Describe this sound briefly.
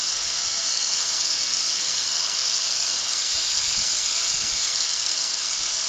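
Machining spindle on a KUKA KR125 industrial robot arm running at speed.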